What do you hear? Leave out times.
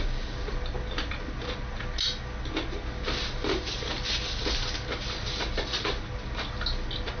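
A person chewing raw cauliflower: faint, scattered crunches and wet mouth clicks.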